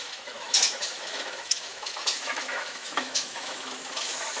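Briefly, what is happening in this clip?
Slow-moving steam train passing along a station platform, with a steady hiss of steam and sharp, irregular clanks from the running gear and coaches.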